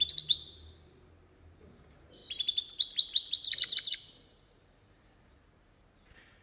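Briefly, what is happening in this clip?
European goldfinch (carduelis) singing in a cage.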